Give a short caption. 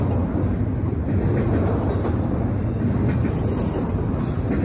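Freight train cars rolling past: a steady rumble of steel wheels on rail with faint clicks over the rail joints.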